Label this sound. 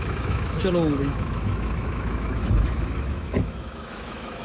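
car engine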